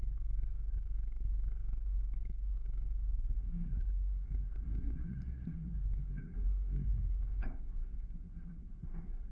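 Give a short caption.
A Range Rover 4x4's engine running as it drives up a rutted, muddy lane, heard as a steady low rumble.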